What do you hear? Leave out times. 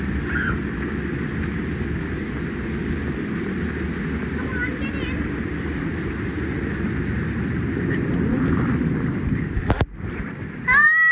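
Water rushing down an enclosed fibreglass water-slide tube with the steady rumble of riders sliding through it, and a few faint squeals.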